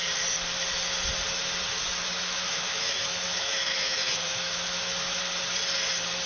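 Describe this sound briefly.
Electric angle grinder running steadily with a constant motor whine, as a small steel part is pressed against the spinning disc in repeated short passes. Each pass adds a harsh rasping grind over the hum.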